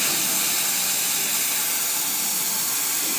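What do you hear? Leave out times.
CO2 laser engraving and cutting machine at work.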